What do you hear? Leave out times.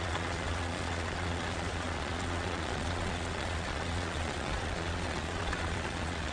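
Thunderstorm at night: steady rain noise.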